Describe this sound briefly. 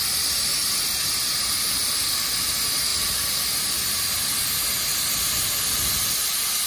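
Hồng Ký HKCUT60 plasma cutter's torch cutting through metal plate.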